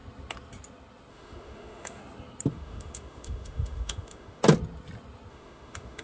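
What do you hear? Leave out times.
Scattered light clicks and clinks of small parts and hand tools being handled during chainsaw reassembly.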